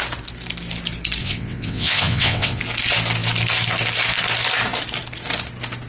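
Foil Pokémon booster-pack wrapper crinkling and tearing as it is worked open by hand, in dense bursts that die away near the end. A faint steady low hum runs underneath.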